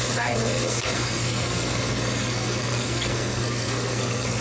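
Rohu fish steaks sizzling steadily in oil in a stainless steel frying pan, with a sharp click of a metal spatula against the pan about a second in.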